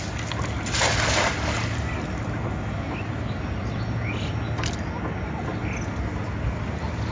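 A weighted cast net landing on the river with a brief splash a little over half a second in, then steady low background noise with a few faint chirps.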